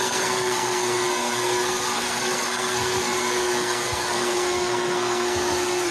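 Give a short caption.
Wet/dry shop vacuum running steadily as its nozzle is worked over a carpeted panel.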